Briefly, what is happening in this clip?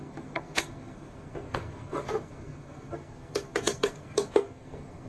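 Sharp plastic clicks and taps on a Prestige induction cooker's push-button switch panel, singly and in quick runs of several, over a steady low hum.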